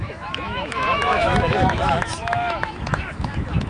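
Several voices shouting and calling over one another on a football pitch, with a few sharp knocks mixed in.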